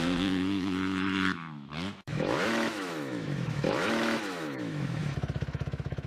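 Dirt bike engine revving up and down several times, its pitch dropping and climbing again, then settling into a low, fast chugging that fades out near the end.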